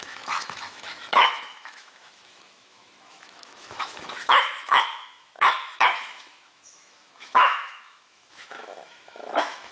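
French bulldog puppy play-barking: short, sharp barks with gaps between them, several coming in quick pairs.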